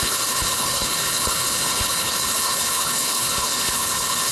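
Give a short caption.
Laser engraving machine working on a sterling silver belt buckle: a steady machine hum with several high whining tones over it and a dense patter of fine ticks.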